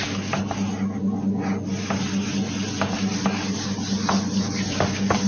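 Cloth duster wiping a whiteboard clean: irregular rubbing strokes with short scuffs, over a steady low hum.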